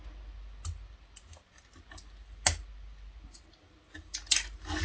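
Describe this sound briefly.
Light clicks and rustles of fingers with long nails rubbing a vinyl decal down onto a resin coaster and tapping it on the table: scattered, irregular clicks.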